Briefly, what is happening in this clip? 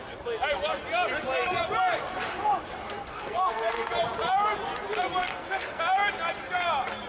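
Several voices of football players and coaches shouting and calling out at once across the field, overlapping.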